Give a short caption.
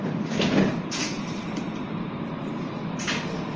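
Montreal Metro train standing at a station.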